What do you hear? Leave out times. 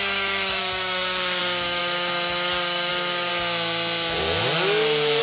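Stihl chainsaw running at full throttle under load as it bores a plunge cut into an oak trunk. Its pitch sags slowly as the bar works into the wood.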